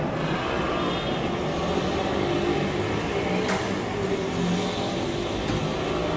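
Steady road traffic noise, with a single sharp click about three and a half seconds in.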